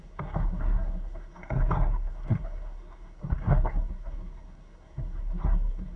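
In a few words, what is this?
water against kayak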